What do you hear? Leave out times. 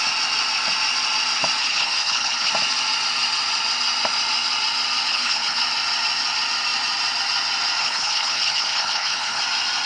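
H0 scale model train running on the layout: a steady high whir from the locomotive's motor and gearing.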